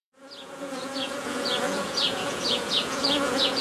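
Honeybees buzzing over the frames of an open hive: a steady hum that fades in shortly after the start and grows louder. Repeated short high chirps, two to three a second, sound above it.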